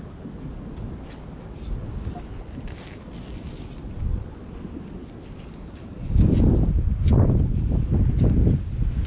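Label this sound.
wind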